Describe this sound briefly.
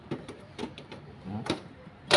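Plastic parts of a Brother HL-2130 laser printer's rear cover being unclipped and handled: a string of sharp clicks, snaps and knocks of hard plastic.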